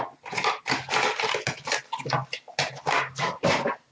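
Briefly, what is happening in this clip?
A hockey card hobby box and its foil card packs being opened and handled by hand: tearing and crinkling of cardboard and wrappers, with many small clicks and taps, coming in irregular busy spells.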